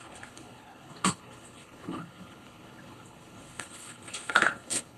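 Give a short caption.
Plastic measuring cups and bowls handled on a table.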